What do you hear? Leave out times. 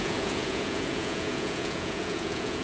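Heavy rain falling steadily in a downpour.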